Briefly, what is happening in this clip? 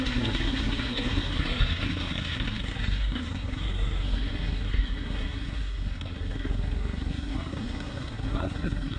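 Suzuki DR650's single-cylinder four-stroke engine running while under way on a dirt road, with tyre and wind noise.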